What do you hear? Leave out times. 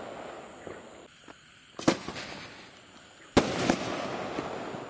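Myth and Mayhem firework barrage (cake) firing.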